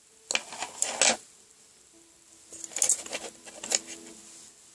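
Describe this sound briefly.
Small hard items and their packaging being handled.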